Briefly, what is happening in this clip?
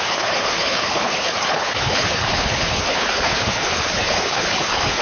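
Mountain stream rushing over rocks.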